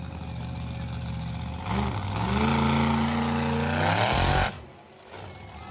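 Monster truck engine revving hard from about one and a half seconds in, its pitch climbing near the end before the sound drops away suddenly, as the truck throttles up into a wheelie.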